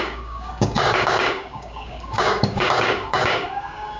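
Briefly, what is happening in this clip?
A nearly empty plastic squeeze bottle of sweet chilli sauce squeezed upside down, spluttering out sauce and air in crackling squirts.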